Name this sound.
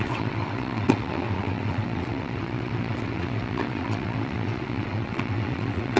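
tennis ball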